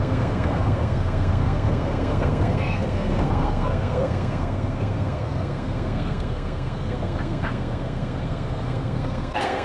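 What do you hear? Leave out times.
Steady low rumble and road noise of a moving vehicle, with people talking in the background.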